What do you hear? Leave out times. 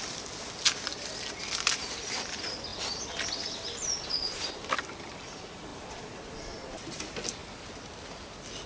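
Birds chirping faintly.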